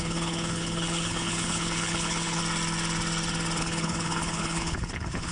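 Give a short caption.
Homebuilt single-seat helicopter's engine and main rotor running at flight power while it hovers, a loud steady hum holding one pitch.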